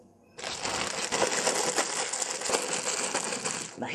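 A dense run of rapid clicks and clatter, starting about half a second in and holding steady.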